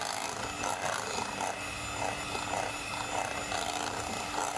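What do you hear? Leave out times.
Electric hand mixer running steadily with a constant motor hum, its twin beaters churning and scraping through thick cake batter in a bowl as the dry ingredients are worked in.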